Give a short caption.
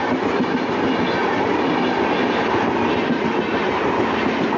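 LHB passenger coaches of an express train rolling past at speed, wheels clattering rhythmically over the rail joints.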